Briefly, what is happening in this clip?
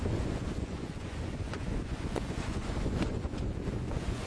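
Wind buffeting the microphone over the steady rush of sea water along a sailing yacht's hull as it sails through choppy water.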